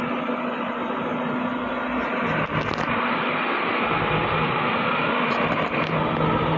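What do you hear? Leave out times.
Loaded log truck's diesel engine labouring steadily as it climbs a steep dirt track in low gear, getting a little louder as it comes closer, with a couple of sharp clacks along the way.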